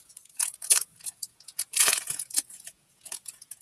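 Foil wrapper of a Pokémon booster pack crinkling and tearing as it is opened: irregular sharp crackles, with a longer crackle about two seconds in.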